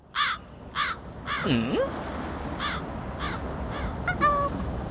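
A crow cawing repeatedly, about six caws, the later ones fainter, over a steady background rush. A different call sliding down and back up in pitch comes about two seconds in, and a short high call near the end.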